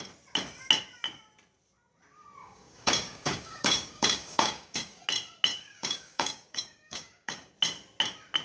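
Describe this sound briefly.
Stone pestle pounding garlic, lemongrass, turmeric and galangal into a curry paste in a stone mortar.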